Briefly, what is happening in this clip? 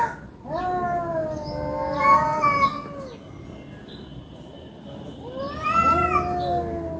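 Two tomcats yowling at each other in an angry territorial standoff. There are about four long, wavering wails that rise and fall in pitch.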